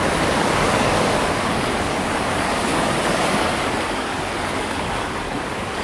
sound of the waves
Zoom H2n MS +XY